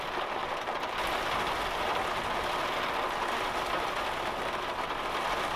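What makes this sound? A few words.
rain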